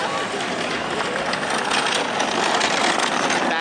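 Outdoor crowd noise: voices of people walking past and talking, with a dense rushing background that grows louder in the second half.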